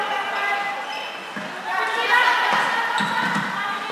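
Floorball play in a sports hall: players' voices calling out, with scattered knocks and thuds of feet, sticks and the plastic ball on the court.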